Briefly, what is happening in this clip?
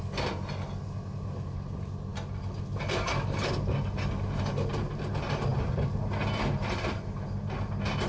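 Hydraulic excavator's diesel engine running steadily under load while its Xcentric Ripper XR30, an eccentric-shaft vibrating rock ripper, hammers into the rock face. Irregular sharp cracks and clatter of breaking and falling stone come through on top, in bunches.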